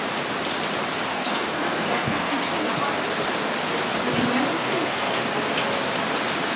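Heavy rain falling steadily, a dense even hiss with single drops striking close by as sharp ticks now and then.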